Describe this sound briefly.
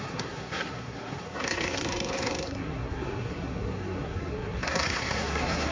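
Early motor car running along a street, its engine a steady low rumble, with people's voices in the background.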